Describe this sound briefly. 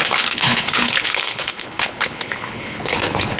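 Hard plastic toy cracking and snapping under a slowly rolling car tyre: a long run of sharp, irregular cracks and crunches as the pieces break apart.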